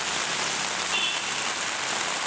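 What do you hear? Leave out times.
Heavy monsoon rain pouring steadily onto a city street and pavement, a dense, even hiss of rainfall.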